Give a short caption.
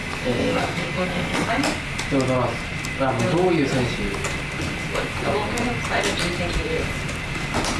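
Speech: an interviewer asking a question, over a steady background hum.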